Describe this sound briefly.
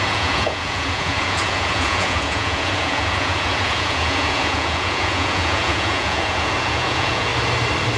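Electric train passing close by on the line, wheels clattering and rumbling steadily.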